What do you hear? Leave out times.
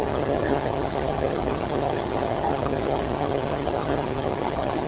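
Aquarium water trickling steadily, with a low hum underneath.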